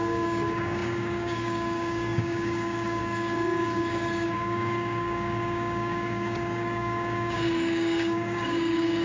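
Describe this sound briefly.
Machinery running with a steady, high-pitched hum.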